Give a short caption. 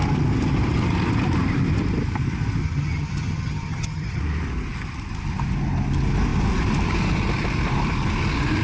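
Road traffic going by.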